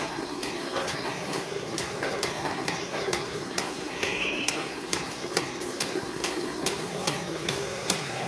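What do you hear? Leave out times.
Haosheng HS-1400A roll-paper sheeting machine running.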